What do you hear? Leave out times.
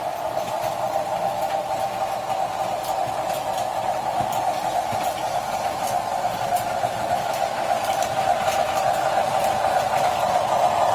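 American Flyer S-gauge Baldwin switcher with stock cars running on three-rail track: a steady hum with fast, light clicking of wheels over the rail joints.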